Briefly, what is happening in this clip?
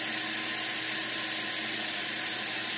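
Handheld angle grinder grinding the teeth of a steel pinion gear, a steady whine and hiss.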